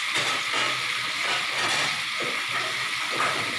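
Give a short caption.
Blood cockles in a bubbling sauce in a wok.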